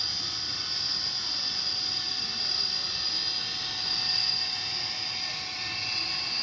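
Model train running on its track: the locomotive's small electric motor and gears whir steadily, with a fine mechanical clatter.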